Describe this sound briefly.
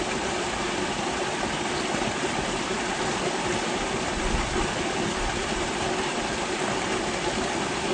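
Steady rush of water from a small outfall spilling into a ditch.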